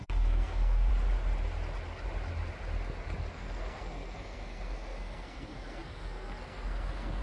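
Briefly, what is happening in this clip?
Shallow woodland stream rushing over stones, a steady hiss of running water.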